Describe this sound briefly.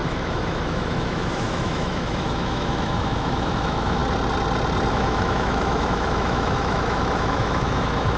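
Truck engine idling steadily.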